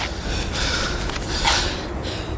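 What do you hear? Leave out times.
A man breathing hard in a series of short, noisy breaths and gasps while drinking.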